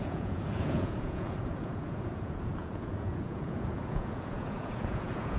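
Wind buffeting the microphone over the steady wash of sea waves breaking against rocks, with one louder surge of surf about half a second in.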